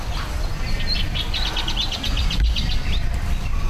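Small birds chirping in the trees, with a fast run of short chirps in the middle, over a steady low rumble.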